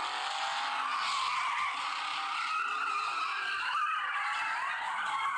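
Car tyres screeching in long, wavering squeals as cars skid and slide sideways, with engines running under them.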